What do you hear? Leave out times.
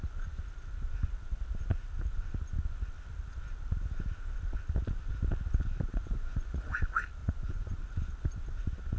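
Footsteps of someone walking on a dirt trail, an irregular run of low thuds, with a faint steady high hum behind them.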